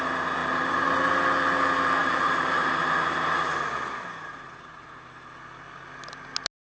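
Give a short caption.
Aerocruiser SA-1100 hovercraft's engine running loudly and steadily.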